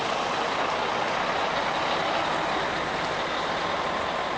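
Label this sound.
truck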